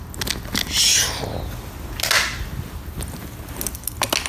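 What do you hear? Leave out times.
Plastic Hot Wheels track pieces and die-cast toy cars being picked up and handled: a string of sharp clicks and clacks.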